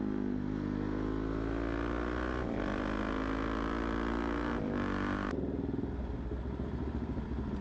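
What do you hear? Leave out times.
KTM Duke 690 single-cylinder engine, fitted with an Akrapovic exhaust and a GPR decat link pipe, pulling hard through the gears under way. Its pitch climbs steadily and falls back at each upshift, several times over.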